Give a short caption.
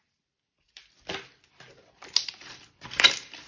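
Pink slime with makeup eyeshadow mixed in, worked by hand.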